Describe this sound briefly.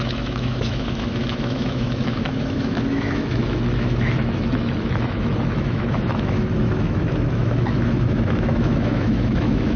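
Lifted Jeep Wrangler JL and Ford F-150 pickup driving slowly along a dirt road, engines running steadily with tyres crunching on gravel.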